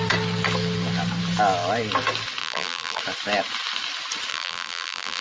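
Sliced pork, onion and chilies sizzling in a nonstick wok while a wooden spatula stirs and scrapes, with sharp knocks of the spatula against the pan. The stirring stops about two seconds in, and the frying sizzle goes on more quietly.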